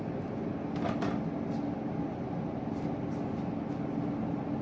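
Steady low room hum, with one sharp tap about a second in and a few faint light ticks.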